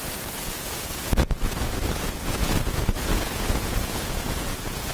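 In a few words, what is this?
static noise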